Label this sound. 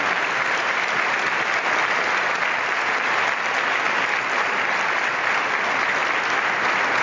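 applause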